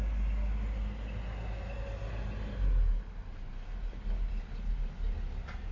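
1966 Chevy C30 dually truck's engine running as the truck drives by, a steady low rumble. It swells briefly about two and a half seconds in, then carries on more unevenly.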